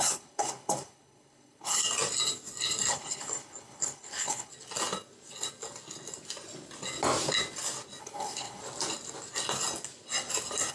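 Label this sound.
utensil on bowl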